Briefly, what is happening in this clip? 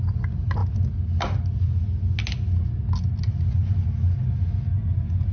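Scattered light metal clicks, clinks and scrapes of hand tools and small motorcycle parts being handled during oil-change work, over a steady low hum.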